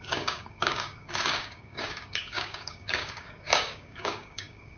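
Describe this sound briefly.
Close-up crunching and chewing of crispy pork rind (kaep mu).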